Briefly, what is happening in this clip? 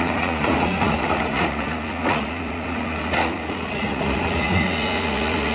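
JCB crawler excavator's diesel engine running steadily under working load.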